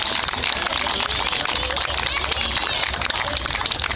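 Crowd applauding outdoors, a dense run of clapping with voices mixed in.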